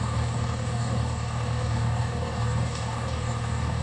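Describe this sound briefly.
JCB 3DX backhoe loader's diesel engine running steadily while the backhoe arm is worked.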